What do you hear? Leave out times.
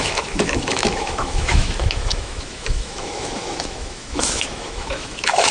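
Water sloshing and splashing as a hooked carp is played in close beside a boat.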